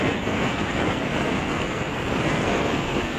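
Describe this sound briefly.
Steady rush of wind over the microphone of a Honda CB500 motorcycle cruising at road speed, with the bike's parallel-twin engine running underneath.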